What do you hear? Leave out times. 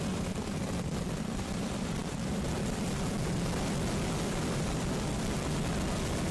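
Kerala temple-festival vedikettu finale: a continuous barrage of firecracker explosions, so dense that the blasts merge into one steady, very loud rumble.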